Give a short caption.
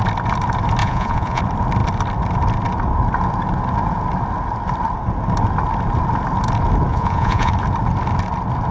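Steady wind rumble on the microphone and tyre noise of a slow road ride along asphalt, with a constant mid-pitched hum and small ticks and rattles throughout.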